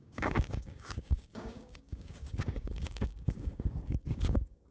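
Handling noises: footsteps, scattered knocks and rustling as a glass beer bottle is carried over and set down on the pellet grill's hopper lid, with one sharper knock a little over a second in.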